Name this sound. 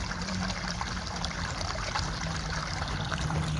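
stream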